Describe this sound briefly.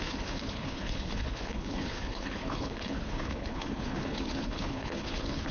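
Mountain bike rolling over a forest trail: steady tyre and wind rumble with the bike rattling over bumps in many small irregular clicks.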